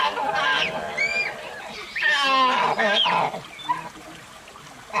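Proboscis monkey calling: a long call at the start, then a louder, wavering call about two seconds in. A short high whistle comes between them.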